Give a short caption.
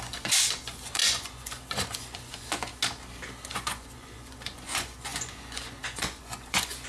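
Plastic CD loading mechanism being handled and seated into a sheet-metal CD player chassis: irregular clicks and knocks of plastic against metal.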